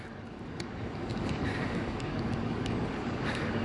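Train station concourse ambience: a steady low hum under a wash of background noise, with a few faint clicks.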